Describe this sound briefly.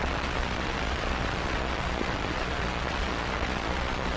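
Steady hiss with a few faint scattered clicks: the background noise of an old film soundtrack, with no other sound heard.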